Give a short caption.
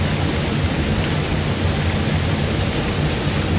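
Floating pond fountain's spray falling back onto the water in a steady, rain-like splashing hiss, over a steady low rumble.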